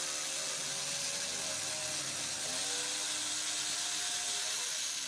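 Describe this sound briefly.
Hand-held electric jigsaw cutting through wood, its motor pitch wavering as it works through the cut.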